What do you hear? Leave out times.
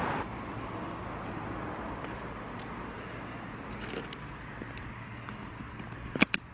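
A cycling jacket being pulled on close to the microphone: fabric handling with a few sharp clicks.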